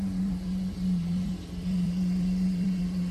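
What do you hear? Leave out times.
Lamborghini Aventador SV Roadster's V12 with a Capristo exhaust cruising at steady low revs: a loud droning note that holds one pitch over a low rumble.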